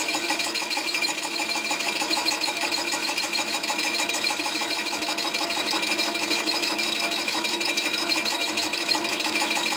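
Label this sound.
Stirling engine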